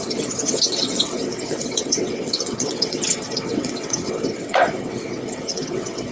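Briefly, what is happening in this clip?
Melted butter sizzling faintly on a hot griddle, a fine scatter of tiny crackles and pops.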